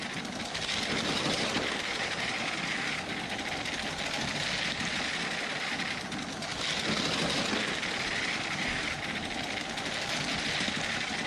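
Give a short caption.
A Lego train running on its track.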